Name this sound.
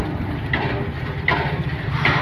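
engine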